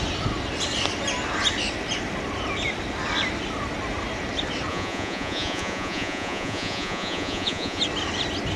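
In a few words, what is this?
bird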